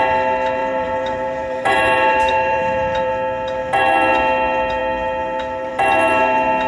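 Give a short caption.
Mauthe German wall clock striking the hour on its chime rods.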